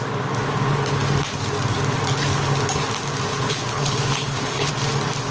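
Sticky fried rice sizzling in a nonstick frying pan while a spatula stirs and scrapes through it, with frequent light clicks and taps of the spatula against the pan.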